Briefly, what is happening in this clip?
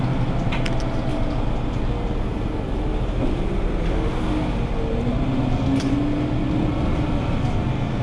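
Idling engine of an articulated Mercedes-Benz Citaro G C2 city bus standing at a stop: a steady low hum.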